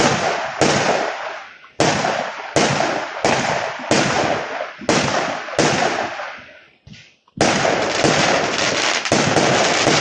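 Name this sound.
fireworks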